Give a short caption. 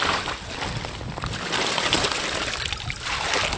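Hatchet chopping pond ice with sharp knocks and ice chunks clattering.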